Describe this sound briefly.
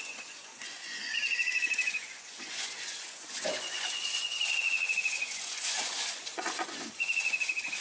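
Wood fire crackling and clicking as its embers are poked with tongs, under birdsong.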